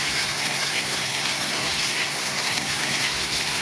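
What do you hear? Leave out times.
Heavy rain falling steadily in a dense, even hiss.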